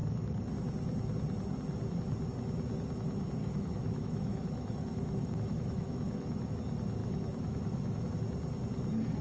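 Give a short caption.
Steady low hum and rumble of running room machinery.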